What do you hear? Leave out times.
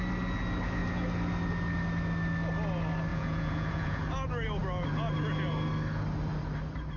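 Race car engine heard from inside the cabin on track, holding steady revs that step up a couple of times.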